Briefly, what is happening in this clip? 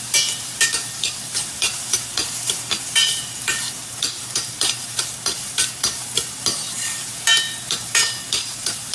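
Diced vegetables frying in a pan with a faint sizzle.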